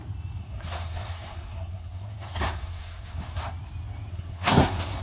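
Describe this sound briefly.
Irregular rustling and clattering of gear being moved around a cluttered garage.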